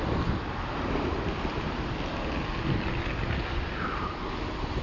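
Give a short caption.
Wind buffeting the microphone of a camera on a moving bicycle, with city car traffic alongside.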